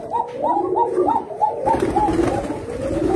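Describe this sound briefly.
A flock of Koka pigeons calling together: many overlapping cooing calls in quick succession.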